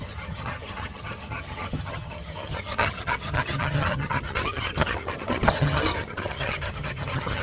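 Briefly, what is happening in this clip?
Two Elhew pointers panting rapidly, tired and hot after bird-dog work.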